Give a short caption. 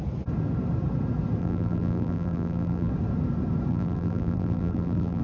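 Steady, deep rumble of jet engine and airflow noise inside a Boeing 777's cabin at cruise.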